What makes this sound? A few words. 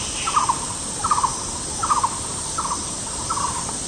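bird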